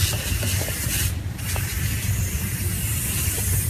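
A Buck Bomb aerosol scent can spraying with a steady hiss, stopped briefly about one and a half seconds in and then sprayed again. The nozzle is being worked on and off by hand rather than locked down to empty the can.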